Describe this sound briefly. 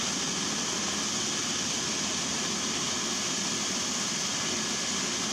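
Twin-turbine Eurocopter EC135 T2+ helicopter running on the ground with its rotors turning: a steady, loud turbine whine and rotor noise.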